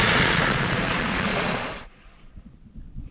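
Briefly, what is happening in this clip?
Surf washing on a beach.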